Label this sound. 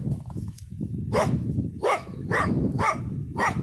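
trapped canine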